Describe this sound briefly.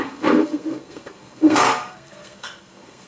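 Tin snips cutting through thin-walled copper pipe.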